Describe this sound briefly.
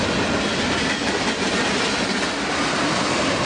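Freight train cars rolling past close by, wheels rumbling and clattering on the rails with thin, steady high squealing tones.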